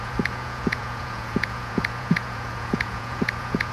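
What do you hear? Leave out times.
Steady electric hum of an air compressor or blower running.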